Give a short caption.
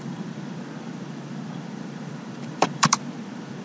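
Computer keyboard keystrokes as a number is typed and entered.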